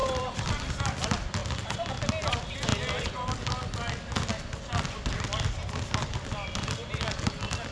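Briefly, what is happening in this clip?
A basketball bouncing on a hard court as it is dribbled and passed, with many short knocks, amid players' shouting voices.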